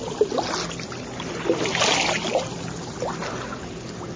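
Kayak paddles dipping into calm water, with small plops and drips off the blades and a fuller splash of a stroke about two seconds in.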